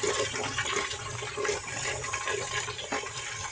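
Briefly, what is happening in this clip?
Chopped onions and garlic cloves sizzling in hot oil in a pressure cooker: a steady frying hiss, with a few light clicks as pieces drop in.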